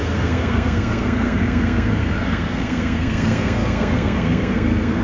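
Fishing boat's engine running steadily, a low even drone.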